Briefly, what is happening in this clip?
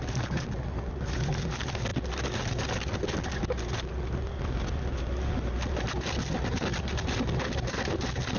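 Kubota KX040-4 mini excavator's diesel engine working steadily under load while its hydraulic forestry mulcher head shreds brush and briars, a dense crackle of chewed branches over the engine's drone.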